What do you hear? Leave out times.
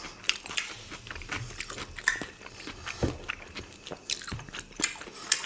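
Two people eating rice, curry and roast chicken with their hands, close to the microphone: steady chewing and biting with many short wet smacks and clicks.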